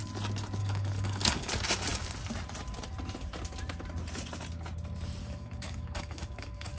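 Small goats' hooves tapping and clicking on concrete paver stones as the goats trot about. There is a sharper knock just after the start and another about one and a half seconds in.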